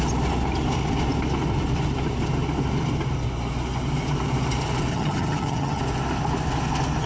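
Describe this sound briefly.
Bulldozer's diesel engine running steadily while working, pulling harder in two long stretches, with a few short knocks.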